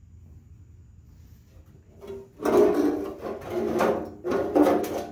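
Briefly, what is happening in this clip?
Rear sheet-metal fender pan of a Cub Cadet 126 garden tractor being worked loose and lifted.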